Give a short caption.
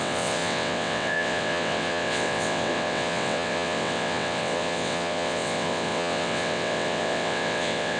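Steady, loud mechanical running noise with three short high beeps spread through it.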